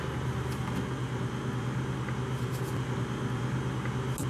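Steady low machine hum, with a few light clicks of wire cutters snipping plastic zip ties; the sharpest snip comes near the end.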